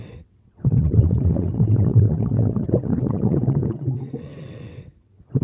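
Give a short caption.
Scuba diver breathing through a regulator underwater.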